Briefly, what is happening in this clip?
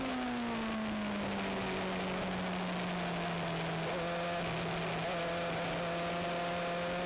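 Onboard sound of a Bimota YB4ei's inline-four engine, running hard.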